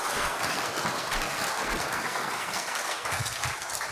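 Audience applauding steadily: dense clapping from many hands.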